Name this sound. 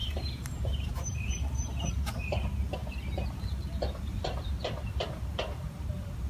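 birds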